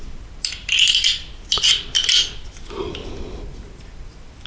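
Hard plastic GoPro mount parts clicking, rattling and scraping as a mounting arm is fitted onto the suction cup mount by hand, with two bursts of sharp clatter about one and two seconds in, then fainter handling.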